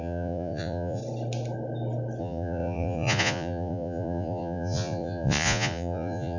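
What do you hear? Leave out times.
Crunchy eating sounds over a steady low hum.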